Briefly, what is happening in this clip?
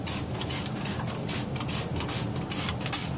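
Hand spray bottle squirting paint onto plaster rock castings.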